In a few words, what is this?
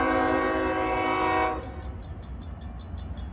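train horn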